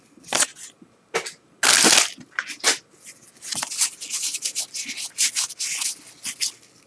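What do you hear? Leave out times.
1989 Topps football cards being slid one by one off a stack by hand.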